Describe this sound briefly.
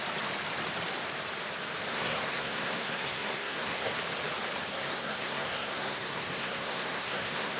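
Small woodland stream running over mossy rocks and little cascades: a steady rush and splash of water.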